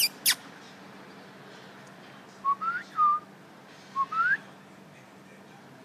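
Person whistling to puppies: two very quick, sharp falling squeaks at the start, then two bursts of short rising whistle notes, the first also dipping back down, a second or so apart, the kind used to catch a pup's attention.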